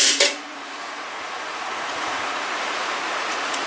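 A spring-loaded automatic center punch snapping against the compressor's metal base: a sharp pop right at the start, with a brief low ring from the metal. After it comes a steady background hiss.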